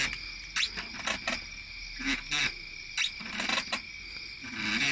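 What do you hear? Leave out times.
Steady high-pitched chorus of night insects, with scattered short clicks and rustles of movement close by.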